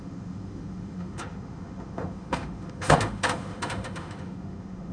Sound effects > Objects / House appliances
Book drop at library 8312025
Dropping book off in metal book drop. I recorded this on zoom h1 essential.